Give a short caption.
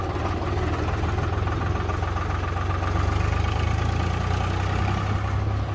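Swaraj 735 FE tractor's three-cylinder diesel engine running while the tractor is driven, heard from the driver's seat.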